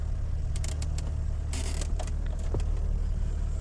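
Chevrolet S10 pickup's eight-valve flex-fuel four-cylinder engine idling steadily from cold just after starting, heard from inside the cab, with a few light clicks over it.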